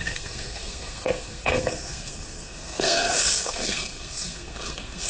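Metal ladle stirring thin dal sambar in an aluminium pot: two ringing clinks of metal on metal about one and a half seconds in, then a scraping swish of stirring from about three seconds, with a few more light clinks near the end.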